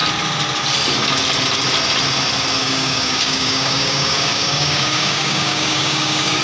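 Truck-mounted borewell drilling rig running steadily, its engine and hydraulics making a loud, even machine noise with a held hum.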